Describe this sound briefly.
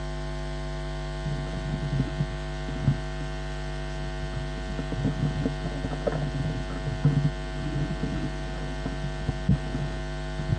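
Steady electrical mains hum in the sound system.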